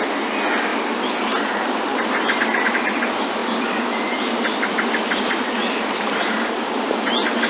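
Distant birds chirping in short, rapid trills over a steady hiss of outdoor ambience.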